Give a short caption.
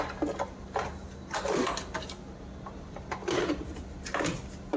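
Hard plastic clacks and knocks, about eight in irregular succession, as the black plastic motor housing of a Kärcher WD6 Premium wet-and-dry vacuum is handled and seated into place by hand.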